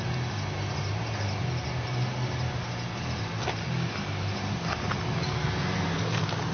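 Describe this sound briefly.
The 2.2-litre four-cylinder engine of a 1996 Toyota Camry idling steadily.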